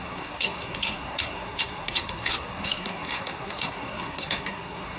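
Small irregular clicks of a wine-bottle LED cork light's screw-on battery cap being twisted off by hand, over a steady low hum.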